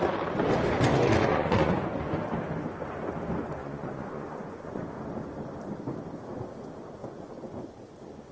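Thunder: a loud crackling clap at the start, then a long low rumble that fades away over about eight seconds and dies out near the end.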